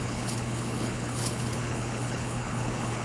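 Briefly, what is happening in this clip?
A few light plastic clicks and taps as a mixing nozzle is fitted to a two-part seam sealer cartridge.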